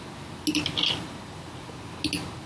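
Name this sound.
computer mouse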